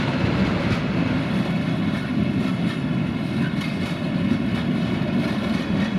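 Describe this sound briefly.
Open-top freight wagons of a DB Cargo goods train rolling past close by: a steady rumble and clatter of steel wheels over the rails.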